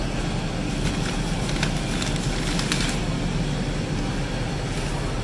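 Plastic takeout bag rustling and crinkling with a few light crackles, over a steady hiss.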